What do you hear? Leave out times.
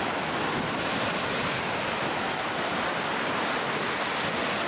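Ocean surf washing up a sandy beach: a steady hiss of breaking waves and spreading foam.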